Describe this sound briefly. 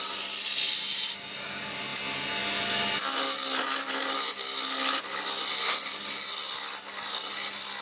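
Hand turning tool cutting a spinning oak spindle on a lathe: a steady dry scraping as shavings peel off, over a faint steady hum.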